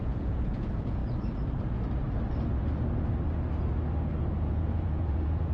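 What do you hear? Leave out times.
Container semi-trucks and road traffic passing close by: steady diesel engine rumble and tyre noise.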